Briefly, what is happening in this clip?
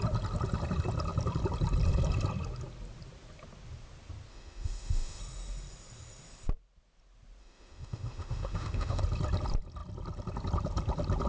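Underwater recording of a diver's breathing and exhaled bubbles, heard as stretches of low rumbling bubbling with intermittent hiss, muffled through the camera housing. Sharp clicks and short dead silences cut into it several times where the footage is spliced.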